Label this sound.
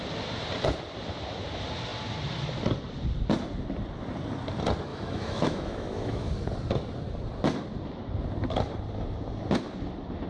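fireworks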